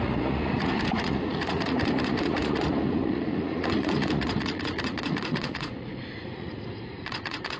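Wakayama Electric Railway OMODEN electric train pulling away and running off into the distance, its sound fading steadily, with several bursts of rapid, evenly spaced clicking.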